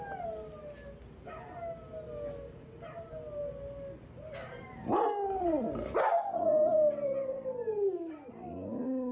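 Alaskan Malamutes howling: several long howls overlap, each slowly falling in pitch. The two loudest start sharply about five and six seconds in.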